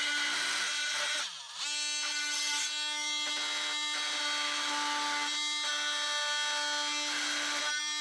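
Cordless oscillating multi-tool running at steady speed with a high whine, its blade cutting into a plastic blister pack. The pitch sags briefly about one and a half seconds in, then comes back up.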